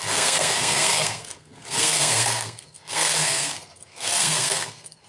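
Carriage of a Brother 950i standard gauge knitting machine pushed across the needle bed five times, knitting one row with each pass. Each pass is a noisy mechanical whir lasting about a second, with short pauses between passes.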